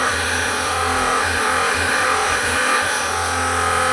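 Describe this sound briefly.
Wahl Bravura Lithium cordless pet clipper running steadily as it shaves matted, pelted fur from a long-haired cat's belly.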